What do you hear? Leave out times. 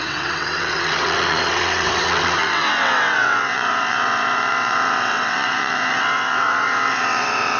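Makita electric polisher spinning a yellow airway buff against an aluminum wheel, a steady high motor whine with the hiss of the buff on the metal, while buffing out black residue with rouge.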